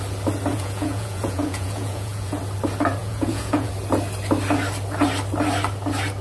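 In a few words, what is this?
stirring spoon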